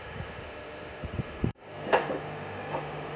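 Steady electrical buzz with a few faint knocks and a short scrape as a silicone spatula moves the thick bread laddu mixture out of a steel pan onto a plate; the sound drops out for an instant a little past halfway.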